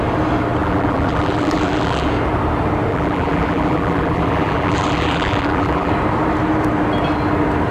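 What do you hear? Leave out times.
Airbus A330-200 jet engines at takeoff thrust during the takeoff roll and liftoff: a steady rumble with one constant tone through it.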